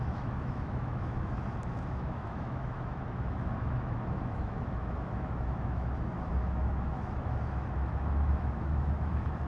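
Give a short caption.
Steady freeway traffic noise, with a low diesel drone from a Metrolink train running on the tracks below the overpasses.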